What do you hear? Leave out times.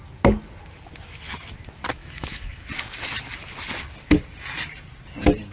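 Sharp wooden knocks as the butt of a stake mallet's new wooden handle is struck down against a log, seating the log mallet head onto the handle.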